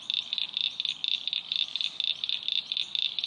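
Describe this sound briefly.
Frogs calling in a wetland chorus.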